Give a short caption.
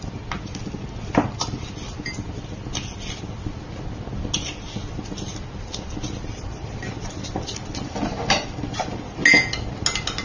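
Metal utensil clinking and tapping against dishware in irregular strokes while chicken stock cubes are mixed with pan juices.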